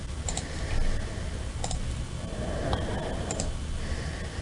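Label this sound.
computer mouse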